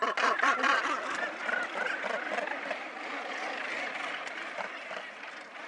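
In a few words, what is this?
gannet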